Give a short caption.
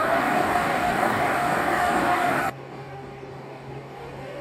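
Cooling fans of an HP ProLiant DL580 G4 server whirring with a steady hum, spinning up during power-on self-test.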